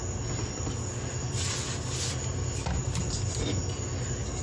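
A wooden rolling pin working shortcrust pastry dough on a floured countertop: a brief soft swish near the middle and one sharp knock about three seconds in. A steady low hum runs underneath.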